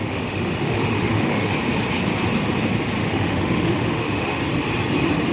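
Passenger train running steadily on the rails, heard from on board: a continuous low rumble of wheels and carriage, with a few faint clicks.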